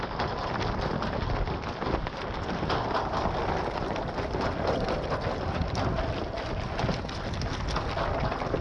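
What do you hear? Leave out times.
Steady rushing noise with a constant crackle, from wind buffeting the microphone and water rushing along the hulls of a Taipan 5.7 beach catamaran under sail.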